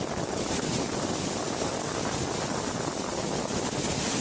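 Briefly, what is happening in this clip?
Fast, muddy floodwater rushing down a wadi in spate after heavy rain: a steady, loud wash of water noise.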